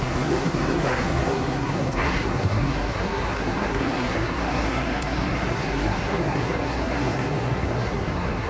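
Steady road traffic noise with engines running, and a short horn toot about two seconds in.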